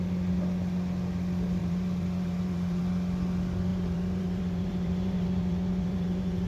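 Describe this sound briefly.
Outboard jet boat motors running steadily at speed side by side, with water rushing and spraying off the hulls.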